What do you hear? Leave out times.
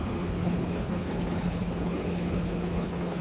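Double-deck TGV high-speed train in a station hall, a steady rumble with a machine hum.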